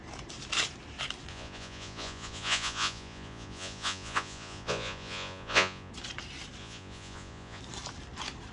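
Scissors snipping along the edge of a padded kraft-paper mailer, with irregular crinkling and crackling of the envelope as it is cut and pulled open.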